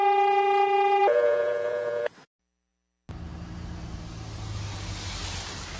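A very loud horn-like two-note tone lasting about two seconds, changing pitch partway through and cut off cleanly, then a moment of dead silence. From about two and a half seconds in there is a steady rushing hiss with a low rumble, fitting water gushing from a sheared fire hydrant.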